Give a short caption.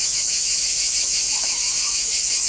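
Steady high-pitched chorus of crickets, with a few sharp knocks of a kitchen knife through vegetables onto a wooden cutting board.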